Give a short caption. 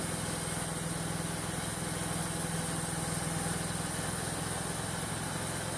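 Homemade bandsaw mill, built from golf cart parts, running steadily under load as its band blade cuts lengthwise through a cedar log: an even engine drone with blade and cutting noise, with no pauses.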